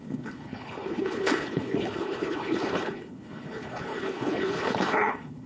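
A stream of urine splashing into toilet bowl water, swelling and easing, then falling away near the end.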